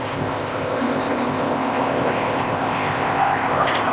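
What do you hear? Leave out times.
Heavy diesel truck engine running as a semi-trailer tanker truck drives past, with road noise.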